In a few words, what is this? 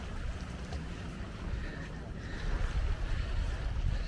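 wind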